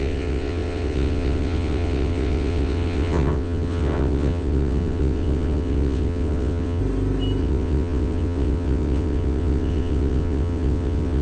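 A motor running steadily with a low, regular pulsing throb under a steady hum, starting suddenly. There is a brief knock about three seconds in.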